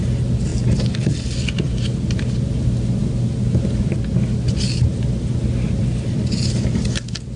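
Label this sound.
paper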